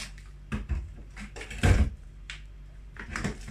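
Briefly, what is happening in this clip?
Frozen ice packs in plastic bags being handled and pressed against a steel pot in a sink of cold water.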